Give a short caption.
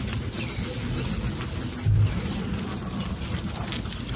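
Guinea pigs chewing and tearing fresh grass, faint crunching with scattered small clicks and rustles.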